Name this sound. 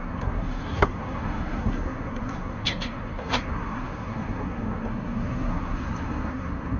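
vehicle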